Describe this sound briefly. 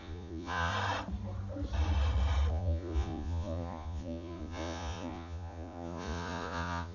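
Black Sharpie marker rubbing across paper in a few short scratchy strokes while drawing, over faint television voices and a steady low hum.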